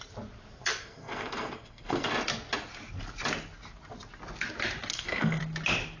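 Irregular clicks and taps of a hand tool working the nuts on a fuse box's power-wire terminals.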